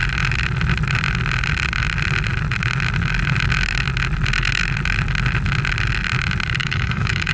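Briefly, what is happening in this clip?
Steady wind noise and road rumble on a camera mounted on a moving road bicycle, riding in a bunch of road cyclists; a loud, even rush with no breaks.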